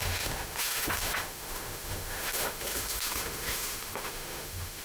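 A book's paper pages rustling as a page is turned, along with scattered soft clicks and bumps from handling the book.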